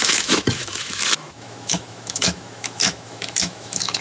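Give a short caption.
Hands squeezing and pressing slime and soft clay.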